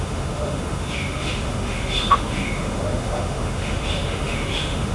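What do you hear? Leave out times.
Small birds chirping: short calls that slide down in pitch, scattered throughout, over a steady low background hum.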